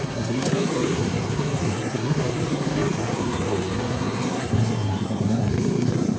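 Heavy trucks' engines running in slow-moving traffic, a steady low rumble that grows louder about two-thirds of the way through as the nearest lorry pulls closer.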